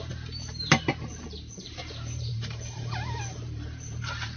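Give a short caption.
Knife chopping peeled potatoes into a metal pot: a run of sharp, irregular taps and clicks over a steady watery hiss.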